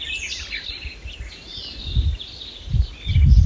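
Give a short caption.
Small birds chirping and singing.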